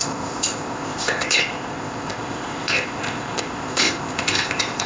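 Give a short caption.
Ratcheting wrench clicking in short, irregular runs as a bolt is tightened on a steel engine stand's upright post.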